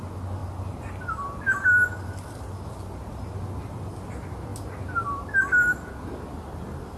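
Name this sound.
oriole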